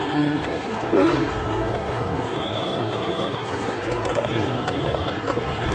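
Steady background street noise, with a short vehicle horn toot about a second in.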